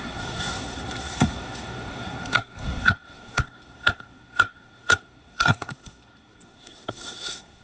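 Hatchet chopping into a small log to split firewood: a single blow, then a quick run of seven sharp knocks about two a second, each with a short ring of the blade.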